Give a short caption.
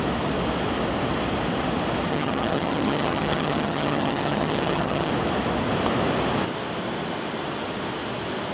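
Ocean surf breaking on a sandy beach.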